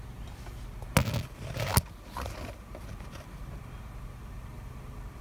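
2011 Kia Sorento's engine idling with a steady low hum heard from inside the cabin, warming up after a coolant drain and fill. About one to two seconds in come a few sharp knocks with a short scraping clatter, the loudest sounds here.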